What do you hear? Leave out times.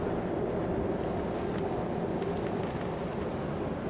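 Steady engine and road noise heard inside a moving car's cabin, with a low steady hum.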